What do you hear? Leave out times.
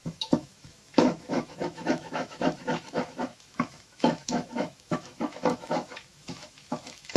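Spatula stirring and scraping fried rice in a frying pan, with faint sizzling.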